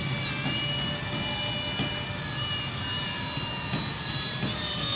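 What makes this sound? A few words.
RC airplane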